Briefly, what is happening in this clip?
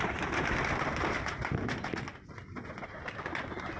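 Several white domestic pigeons flapping their wings in a rapid clatter as they fly up around a wire-mesh loft while one is caught by hand.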